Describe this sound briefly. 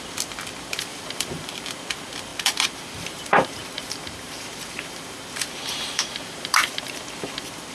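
Small plastic Nendoroid figure parts clicking and snapping as they are handled and pulled apart, with faint plastic rustling in between.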